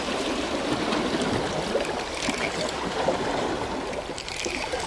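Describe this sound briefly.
Small sea waves washing and trickling among shoreline rocks, a steady wash with no breaks.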